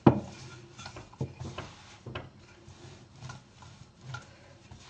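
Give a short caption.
Wooden rolling pin rolling pizza dough out on a floured granite countertop: a soft rubbing with scattered knocks of the pin and hands on the stone.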